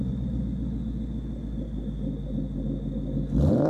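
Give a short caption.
Ford S550 Mustang's 5.0 V8 idling through Borla S-Type mufflers with the resonator deleted, still on its factory manifolds without long-tube headers.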